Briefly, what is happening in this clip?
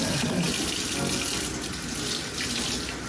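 Kitchen faucet running water into a sink.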